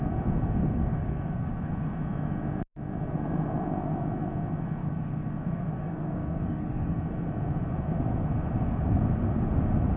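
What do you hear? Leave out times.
Steady low rumble of outdoor background noise picked up by the nest camera's microphone, cut by four brief silent dropouts in the signal.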